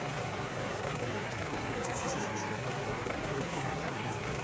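Steady rushing outdoor noise with a low engine-like hum beneath it. About two seconds in, a bird gives a quick run of five high, falling chirps.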